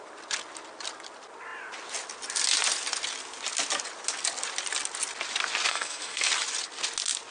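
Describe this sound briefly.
Hands-on work in a bush camp.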